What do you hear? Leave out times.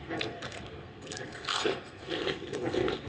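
Close-up chewing of a hand-mixed mouthful of rice, chicken curry and crumbled fried papad, with wet mouth noises and a few sharp crunches as the crisp papad breaks between the teeth.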